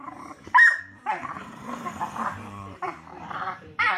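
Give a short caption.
A boxer and a puppy play-fighting: growling throughout, with short high barks.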